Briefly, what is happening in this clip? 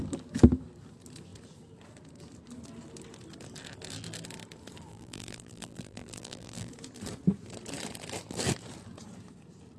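Clear plastic wrapping crinkling and tearing as it is peeled off a saint statue, in irregular crackles throughout.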